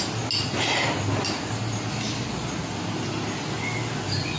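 A metal fork clinking against a glass bowl of noodles, four sharp ticks in the first second and a half, the second the loudest, over a low steady hum.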